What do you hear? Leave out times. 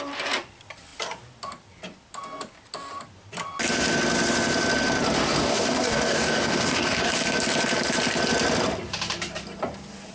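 Brother Luminaire embroidery machine stitching an appliqué design.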